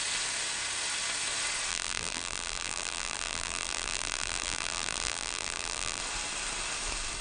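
A thin slice of Sendai beef sizzling steadily on a hot grill plate.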